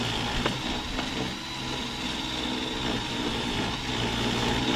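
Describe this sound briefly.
Cordless drill spinning a Power Plucker rubber-finger attachment to strip feathers from a scalded chicken.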